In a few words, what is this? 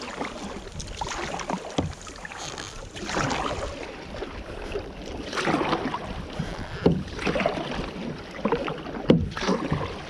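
kayak paddle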